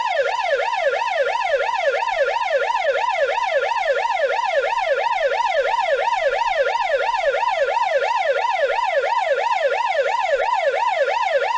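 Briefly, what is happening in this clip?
Russian police siren in a fast yelp.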